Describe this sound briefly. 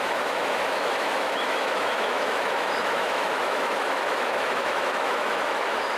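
Steady rushing of flowing water, a stream running.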